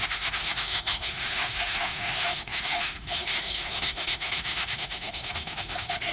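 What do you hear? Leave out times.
Sandpaper rubbed rapidly back and forth over a bare stainless steel tumbler, scuffing the metal as prep-sanding before coating.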